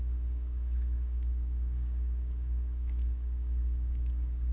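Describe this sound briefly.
Computer keyboard and mouse clicks.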